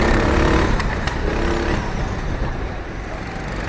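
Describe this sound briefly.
Four-stroke go-kart engines revving hard, heard from aboard a kart with other karts close by; the engine note climbs along the straights and falls away each time the throttle is lifted for a corner, several times over.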